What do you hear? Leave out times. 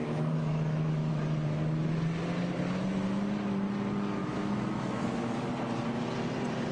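Several small speedway race cars' engines revving up and down as the cars race around the track, the pitch rising and falling through the laps.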